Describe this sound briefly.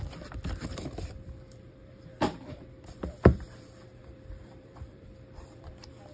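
Cardboard packaging of a trading-card box being torn open and handled.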